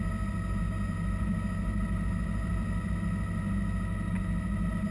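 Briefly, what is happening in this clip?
Bell 206 JetRanger helicopter in cruise flight, heard from inside the cockpit: a steady low rumble from the rotor and Allison 250 turboshaft.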